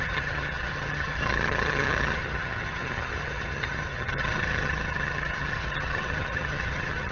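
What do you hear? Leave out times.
Ken-Bar Streaker go kart's former dirt-track racing engine running at speed while the kart drives.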